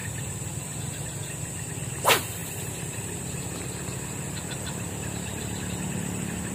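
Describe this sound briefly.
A motor vehicle's engine is heard in the distance.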